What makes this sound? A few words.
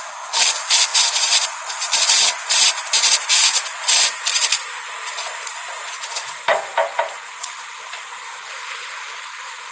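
clicking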